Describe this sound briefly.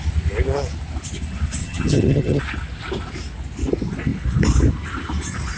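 Steady low rumble of a slow-moving freight train.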